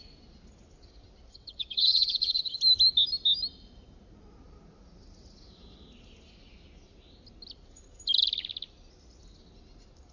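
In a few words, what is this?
bird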